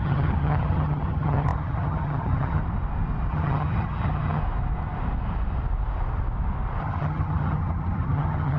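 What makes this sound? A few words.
fire truck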